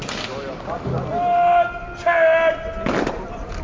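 Two long, drawn-out shouted words of command, each held at one steady pitch: the first about one and a half seconds in, the second just after two seconds. A short, sharp burst of noise follows a little after three seconds.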